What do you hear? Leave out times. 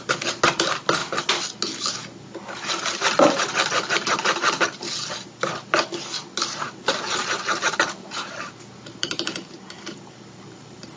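Chocolate cake batter being stirred briskly by hand in a bowl: rapid scraping strokes of a utensil against the bowl's side.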